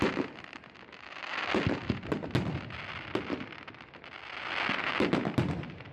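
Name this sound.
fireworks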